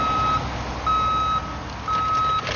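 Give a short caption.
Caterpillar wheeled excavator's diesel engine running and revving under load as it pulls apart a wood-frame house, with sharp cracks and crashes of breaking timber and falling debris.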